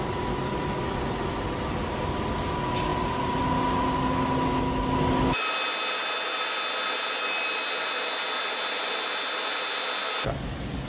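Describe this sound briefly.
Vertical milling machine running, its spindle turning a small drill bit down into a PVC tube held in the vise. The machine noise is steady.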